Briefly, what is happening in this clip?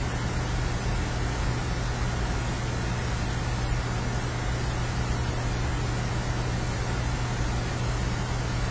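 Steady room tone: a constant low hum under an even hiss, with no events and no change throughout.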